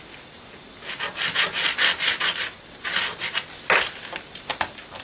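Pencil scratching across paper as lines are drawn: a run of quick scratchy strokes lasting about a second and a half, then another short stroke. A sharp tap comes just past the middle, followed by a few lighter ticks.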